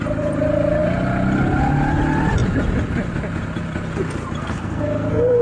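Scooter engine running under way, its whine rising steadily in pitch as it picks up speed over the first two seconds or so, then falling in pitch near the end as it slows.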